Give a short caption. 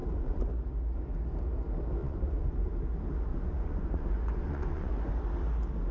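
Wind buffeting the microphone of a handlebar-mounted camera on a road bike riding along asphalt.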